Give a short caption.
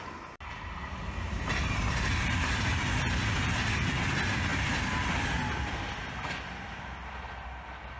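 Electric passenger train passing close on the main line: a loud rush of wheels on rail that fades as it draws away.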